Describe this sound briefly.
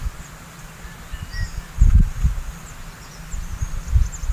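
Outdoor ambience.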